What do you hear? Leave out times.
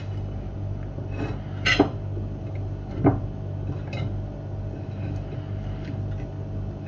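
A few scattered clinks and knocks of cutlery and dishes during a meal.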